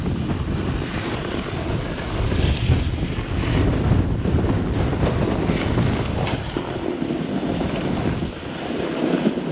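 Wind buffeting a moving camera's microphone during a downhill ski run, with the hiss and scrape of sliding over snow. The low buffeting eases near the end.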